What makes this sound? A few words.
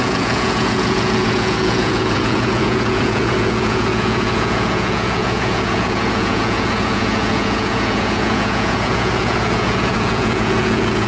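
diesel engine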